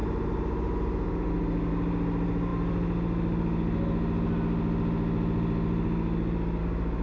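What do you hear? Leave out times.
Sailboat's inboard diesel engine running steadily under way, a constant low drone.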